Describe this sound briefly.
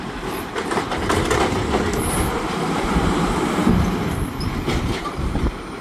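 Autocar WX64 refuse truck with an Amrep automated side-loader arm working: the engine runs under hydraulic load as the arm lifts and dumps a yard-waste cart.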